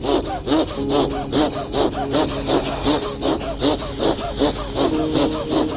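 Rapid, forceful breaths in and out through the nose, about three a second in an even rhythm: fast alternate-nostril breathing (anulom vilom pranayama).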